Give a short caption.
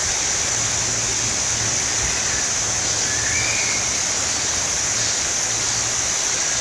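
Steady high-pitched chorus of cicadas over the broad rushing of a mountain stream, with a low hum that swells and fades now and then.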